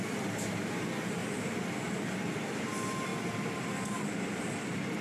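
Automatic car wash heard from inside the car: a steady noise of water spray and spinning cloth brushes against the car, over the hum of the wash machinery. A faint steady whine sounds for about a second a little after the midpoint.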